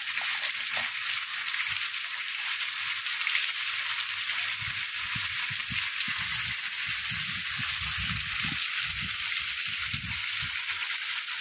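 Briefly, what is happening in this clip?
Heavy rain falling steadily, a dense hiss of rain on grass and leaves.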